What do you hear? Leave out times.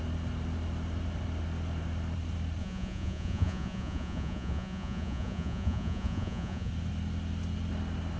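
Vehicle engine and tyres droning steadily with a deep, even hum, heard from inside the cab while driving along a dirt road.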